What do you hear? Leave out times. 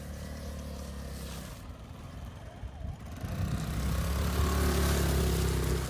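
Hero Maestro scooter engine revved hard in repeated surges while its cello-tape-wrapped rear tyre spins on concrete, with a steady hiss from the spinning tyre. The revs drop back briefly several times.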